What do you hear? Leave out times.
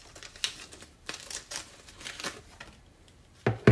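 Paper wrapper crinkling and tearing as it is peeled off a small tin of tuna pâté, in bursts of crackling.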